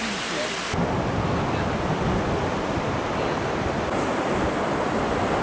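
Steady rush of surf breaking on a sandy beach, with wind blowing on the microphone; about a second in the sound shifts abruptly to a heavier, lower rumble.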